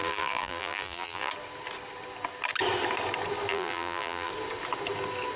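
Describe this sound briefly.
Scattered small clicks, taps and rattles of hard plastic as hands handle a laser printer's fuser unit and pick burnt, broken pieces of the old fuser roller out of it, over a faint steady hum.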